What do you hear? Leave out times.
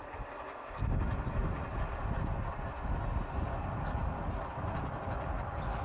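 Approaching CSX double-stack freight train: the lead diesel locomotive's engine and the wheels on the rails make a steady rumble.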